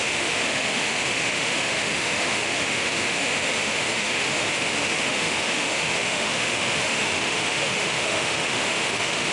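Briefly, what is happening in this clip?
Steady rush of water pouring over rocks in a waterfall stream.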